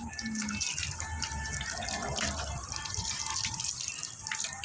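Water splashing and dripping as a small dog is washed by hand on wet concrete, in many short irregular splashes.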